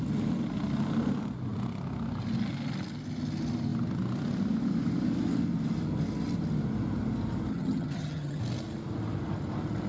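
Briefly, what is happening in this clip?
Two-wheel-drive mud buggy's engine running hard through open exhaust headers, revving up and down the whole time as its tyres dig through mud and water.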